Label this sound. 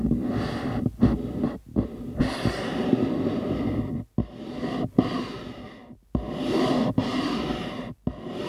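soundtrack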